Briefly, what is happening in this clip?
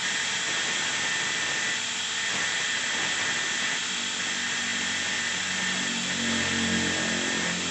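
Electric angle grinder running steadily with a high whine.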